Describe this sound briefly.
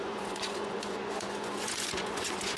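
Thin, brittle carbon-copy paper rustling and crinkling as the sheets are handled and turned.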